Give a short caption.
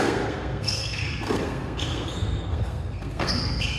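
Squash rally in a glass-backed court: the ball smacks off rackets and walls in quick runs of hits, with short high squeaks of court shoes on the wooden floor between them.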